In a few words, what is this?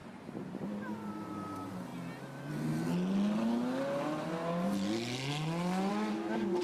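sports car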